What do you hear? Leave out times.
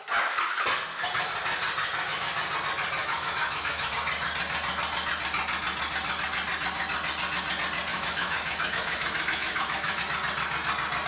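1998 Suzuki Intruder 1500 LC's V-twin engine, fitted with aftermarket exhaust pipes: a few clicks.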